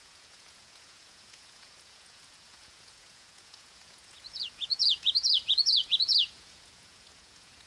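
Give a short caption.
Light rain falling as a faint, steady hiss.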